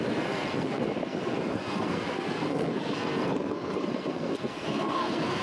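Floatplane's propeller engine at takeoff power, a steady drone across the water as the plane runs along the surface and lifts off.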